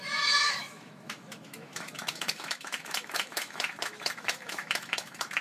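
A loud raised voice calls out briefly, then a crowd applauds. The clapping starts sparse, becomes dense and runs on.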